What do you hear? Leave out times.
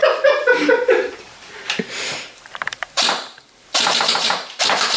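A man laughs briefly.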